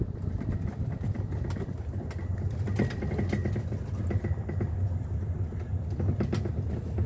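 Golf cart moving along a paved path: a steady low rumble of the ride, with scattered small clicks and rattles.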